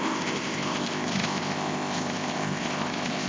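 Several small four-stroke quarter-midget racing engines running together, a steady drone with no breaks.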